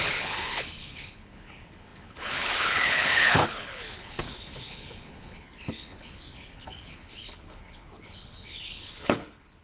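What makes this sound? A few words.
drill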